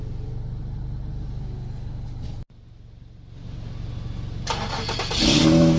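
Steady low engine hum heard from inside a car, cut off abruptly about two and a half seconds in. Then a Ford Mustang's engine is started about four and a half seconds in, catching and revving up before easing back toward idle.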